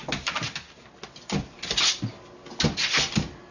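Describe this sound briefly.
A dog's claws clicking and scrabbling on a wooden floor and against a door as it jumps at a laser dot: irregular knocks, taps and scrapes.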